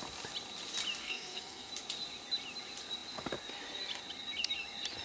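Steady, high-pitched drone of a chorus of insects, with short bird chirps scattered through it.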